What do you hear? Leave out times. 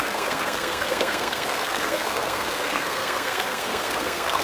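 Shallow rocky creek flowing steadily over stones: a soft, even rush of water, with a few scattered faint ticks.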